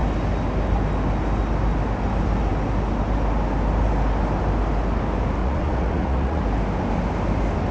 Blackfriars Bridge traffic and the faint river, Sea Containers House, Upper Ground, London, UK - Blackfriars Bridge traffic and the faint river
A passing river taxi creates river waves barely audible above the traffic.